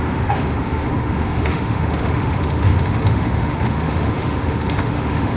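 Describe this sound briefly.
Longboard wheels rolling on a concrete path, a faint steady rumble with scattered light clicks as the wheels cross pavement joints.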